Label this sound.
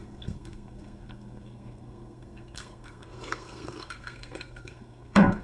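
cutlery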